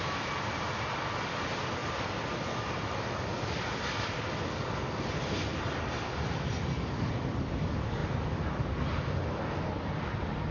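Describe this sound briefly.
Boeing 737 MAX 8's CFM LEAP-1B turbofan engines whining steadily.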